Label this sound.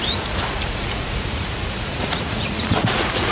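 bird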